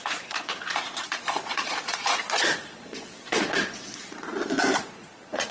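Hands handling small plastic gift items and a hinged plastic storage case: a string of light clicks, taps and rustles, with a few sharper knocks about a third and two thirds of the way in.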